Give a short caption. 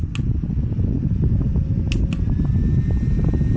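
JISULIFE mini USB rechargeable desk fan running, its airflow blowing straight onto the microphone as a loud, steady low rushing. A few sharp clicks come in pairs over it.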